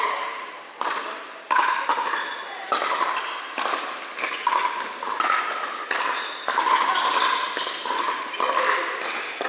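Pickleball paddles striking a hard plastic ball, a string of sharp pocks roughly once a second, each ringing on in a large indoor hall.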